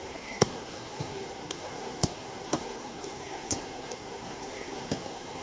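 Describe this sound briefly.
Light sharp clicks and taps at irregular intervals, about a dozen, as dots of glue are dabbed from a squeeze bottle onto a bookmark, over a faint steady hum.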